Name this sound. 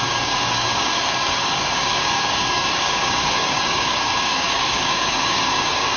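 heat gun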